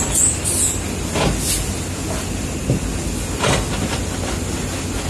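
Whiteboard eraser wiping across a whiteboard in irregular strokes, with a few short scrapes and knocks, over a low steady hum.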